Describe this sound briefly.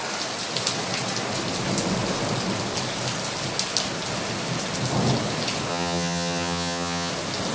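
Heavy thunderstorm downpour: a steady hiss of rain pouring onto the paved street and parked cars, with scattered sharp ticks of drops striking close by. Low rumbles of thunder swell beneath it.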